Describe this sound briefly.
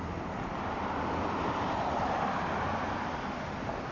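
Road traffic at a multi-lane intersection.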